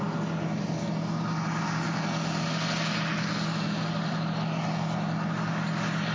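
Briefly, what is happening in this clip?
John Deere combine harvester running steadily while harvesting wheat: a constant drone of engine and threshing machinery, with a shifting hiss above it.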